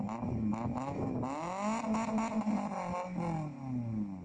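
Maruti Suzuki Zen engine breathing through an aftermarket custom exhaust, revved up and down several times so that the exhaust note repeatedly rises and falls in pitch.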